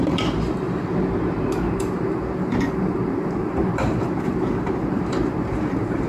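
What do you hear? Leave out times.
Light clicks and taps of hard parts being handled in an open metal desktop computer case as the motherboard is fitted.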